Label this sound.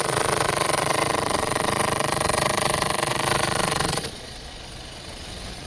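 chipping hammer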